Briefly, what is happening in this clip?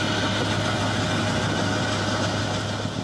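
Giant V452T HD compact wheel loader's diesel engine running under load, driving a hydraulic front-mounted Tokvam snow blower that is throwing snow: a steady mechanical din with a low engine hum underneath.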